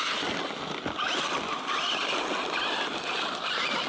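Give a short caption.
Traxxas Slash 4x4 electric RC short-course truck driving on a dirt track. Its motor and drivetrain whine rises and falls with the throttle, with frequent sharp knocks and rattles as it runs over the bumps.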